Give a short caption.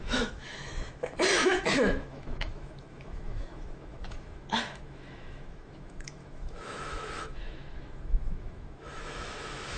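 A person eating cup instant noodles with chopsticks.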